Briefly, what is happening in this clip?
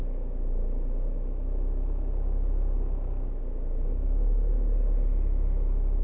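Low rumble inside a stopped car's cabin, its engine idling while other cars pass close in front.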